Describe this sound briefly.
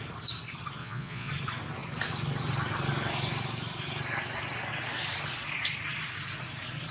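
Outdoor insect drone, a steady high hiss that slowly rises and falls in pitch, with a few brief high chirps scattered through it.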